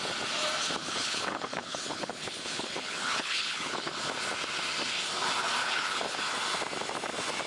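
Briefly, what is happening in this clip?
Boeing C-17 Globemaster III's four Pratt & Whitney F117 turbofan engines running at taxi power as the jet rolls past: a steady rushing roar with a whine in it.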